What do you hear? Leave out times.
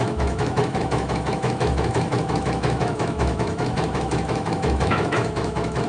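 CNY portable computerized embroidery machine stitching at a steady rapid pace.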